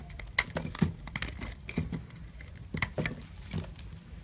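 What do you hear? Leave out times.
Utility knife blade cutting and shaving a hard bar of green soap, giving irregular crisp cracks and crunches as pieces break away.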